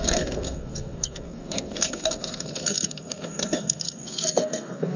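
Light, irregular clicks and rattles of a plastic cooler box and its contents being handled, over a steady high hiss.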